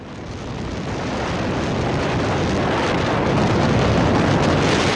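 Strong wind buffeting the microphone, a dense rushing noise that builds over the first two seconds and then stays loud.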